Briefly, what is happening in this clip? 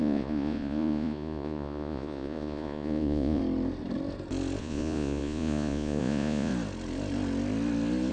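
Enduro dirt bike engine under constant throttle changes, heard from on the bike, revving up and falling back again and again as it climbs and picks its way along a rough trail.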